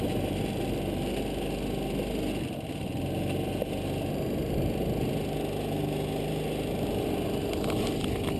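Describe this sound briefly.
Jaguar quad bike's engine running under throttle over sand, its revs rising and falling.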